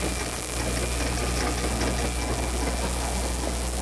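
Steady tape hiss with a low, even mains hum, the background noise of an old cassette recording, with no other distinct sound.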